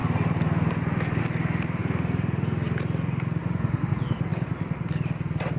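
A small engine running steadily at an even low pitch, the loudest sound, over light scrapes and taps of a metal scoop in potting mix. A few short high chirps come near the end.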